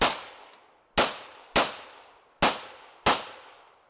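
Semi-automatic pistol being fired: five sharp shots, one and then two quick pairs about half a second apart, each trailing off in a fading echo.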